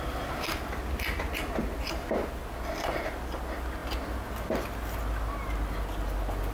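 A handful of light, irregular clicks and small scrapes from hand tools working the deadwood jins on a Japanese white pine bonsai, over a steady low hum.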